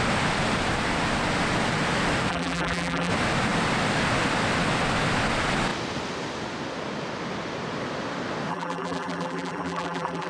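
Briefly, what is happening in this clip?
Ocean waves breaking on the beach, a steady loud wash of noise.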